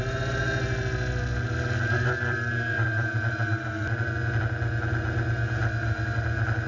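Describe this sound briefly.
Quadcopter's electric motors and propellers running, heard from the camera on the craft itself.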